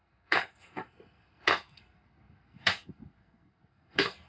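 Five sharp chopping knocks about a second apart, with quiet between them.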